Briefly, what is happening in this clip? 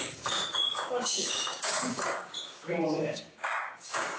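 Table tennis rally.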